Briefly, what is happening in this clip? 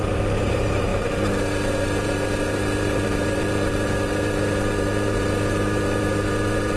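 Kawasaki Z900RS's inline-four engine through its stock exhaust, heard from the rider's seat under way, with wind rush.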